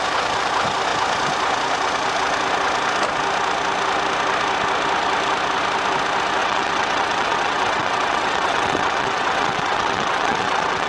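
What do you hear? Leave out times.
Fire truck's engine running steadily, an even, unbroken drone.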